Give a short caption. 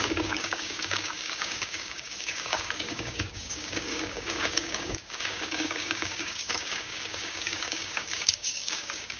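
Bare hands squeezing and crushing reformed gym chalk blocks and loose chalk powder: continuous soft crunching and crumbling with many small crackles.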